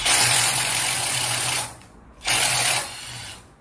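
Cordless drill driving the feed screw of a pipe-flaring tool, flaring the end of a copper refrigerant line: one run of about a second and a half, then a short second burst about halfway through.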